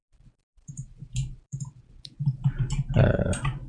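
A few faint, separate computer mouse clicks at irregular intervals.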